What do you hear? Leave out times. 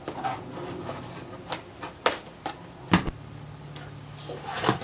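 Scissors cutting the packing tape on a cardboard box: a scatter of sharp snips and clicks.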